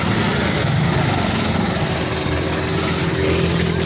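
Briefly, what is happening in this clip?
A motor vehicle engine running.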